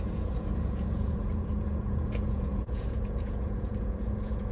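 Steady low hum of a running car, heard inside the cabin, with a few faint clicks and rustles as food is handled from a plastic tray.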